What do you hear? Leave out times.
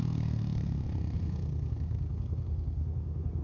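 ATV engines of a Can-Am Renegade 800X and a Polaris Predator 500 revving hard in a drag race, the pitch climbing in surges as they accelerate.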